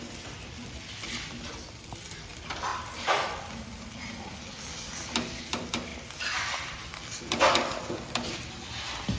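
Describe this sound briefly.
Chicken and tomato kebabs sizzling on flat metal skewers over charcoal in a metal mangal, with several short rattles and scrapes as the skewers are turned.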